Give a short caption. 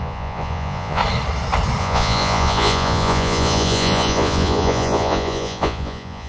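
Diesel railcar passing close by.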